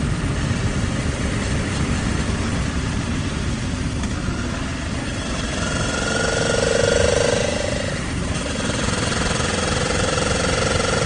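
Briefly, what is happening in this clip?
Honda Transalp 700's V-twin engine running at road speed under a heavy rush of wind and road noise, its note shifting up and down a few times through the bends.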